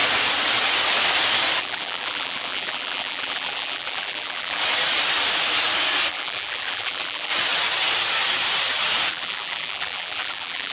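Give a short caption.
Steady hiss of compressed air blowing from a compressor's air hose run into the mine tunnel to push out the gas.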